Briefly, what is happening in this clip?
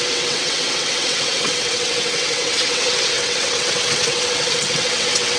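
A 1970 Boss 302 small-block V8 running in a '76 Ford F100 pickup as it drives, heard from inside the cab along with tyre and wind noise.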